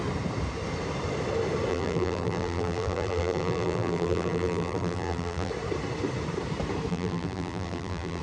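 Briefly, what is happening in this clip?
Express passenger coaches rolling past close by, wheels clattering on the track in a steady rumble.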